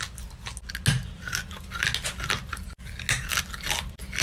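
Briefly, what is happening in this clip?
Close-up chewing of a lump of chalk.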